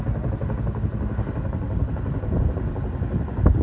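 Helicopter flying overhead, its rotor beating steadily, with a single sharp thump about three and a half seconds in.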